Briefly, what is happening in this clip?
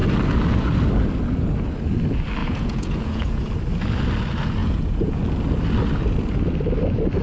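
Steady wind buffeting the microphone during a fast mountain-bike descent.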